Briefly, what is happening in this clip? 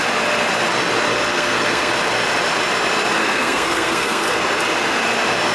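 Dyson Ball Animal upright vacuum cleaner running steadily: a rush of air with a steady whine over it, swelling a little now and then.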